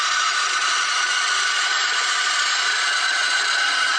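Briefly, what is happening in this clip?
Leather splitting machine running with a steady, high-pitched mechanical whir.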